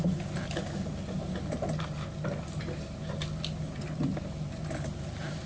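Steady low hum with scattered light clicks and taps, several a second and irregular.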